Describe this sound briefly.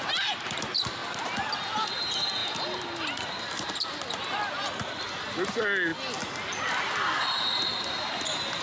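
Basketball game sounds in a large reverberant hall: a basketball bouncing on the hardwood court, with a constant background of voices from players and spectators.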